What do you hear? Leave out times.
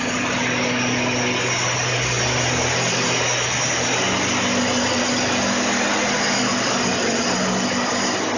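STIHL backpack mist blower's two-stroke engine running steadily, with the hiss of its air blast as it sprays disinfectant mist. The engine note wavers slightly a few times.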